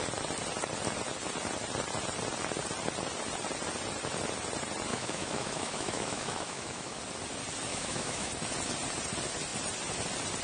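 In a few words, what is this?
rain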